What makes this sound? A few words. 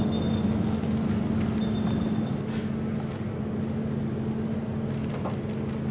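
engine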